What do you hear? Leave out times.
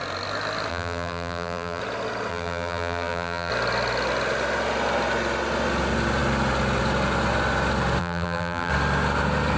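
Ford 4610 tractor's three-cylinder diesel engine running under heavy load, pulling a trolley piled high with wood.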